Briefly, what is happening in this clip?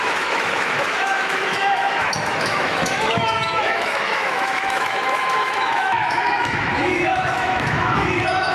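Live basketball game sound in a gym: a ball dribbling on the hardwood floor, sneakers squeaking, and players, coaches and spectators shouting and talking.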